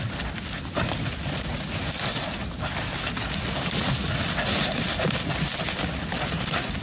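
Rustling, crunching and twig-snapping of movement through thick, snowy brush, in scattered sharp crackles, with one short cry near the end.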